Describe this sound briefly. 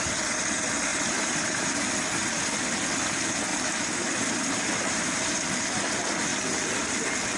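Large steel cooking pot of chicken and chickpeas boiling over a wood fire: a steady bubbling hiss, with a few faint clicks.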